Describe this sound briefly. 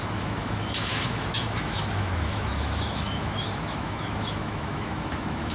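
Vinegar poured onto baking soda in a plastic bottle, soft dripping and fizzing as the foam spills out, over a low steady rumble with a few soft clicks.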